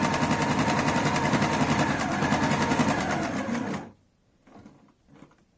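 Frister and Rossmann Cub 4 sewing machine running at a steady speed, with a rapid even chatter of needle strokes. It stops suddenly about three and a half seconds in, followed by a few faint clicks as the fabric is handled.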